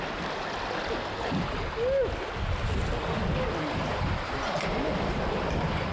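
River current rushing and lapping around a canoe as it is paddled through moving water, with the paddle working beside the hull and low wind rumble on the microphone.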